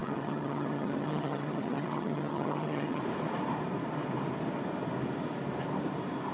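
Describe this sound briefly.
Limited express train running at speed on the Yosan Line, heard from inside the carriage as a steady rumble of wheels on rail.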